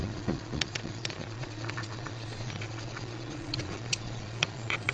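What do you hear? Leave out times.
A steady low hum with scattered small clicks and ticks.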